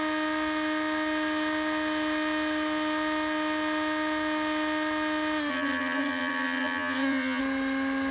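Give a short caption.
Brushless electric motor and propeller of a Hawk Sky RC plane whining steadily in flight, heard from the plane's onboard camera with air rushing past.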